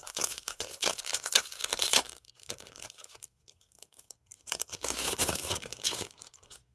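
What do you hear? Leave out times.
Gift wrapping being torn open and crumpled by hand. There is a long stretch of tearing and crinkling.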